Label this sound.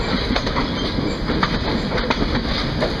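train wheels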